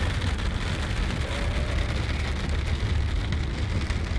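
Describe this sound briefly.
Rain on a moving car, with tyres hissing on the wet road, over a steady low engine and road drone heard from inside the cabin.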